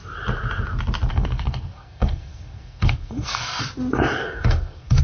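Buttons of a Casio fx-82AU PLUS II scientific calculator being pressed: a quick run of small plastic key clicks about a second in, then single clicks spaced out after it.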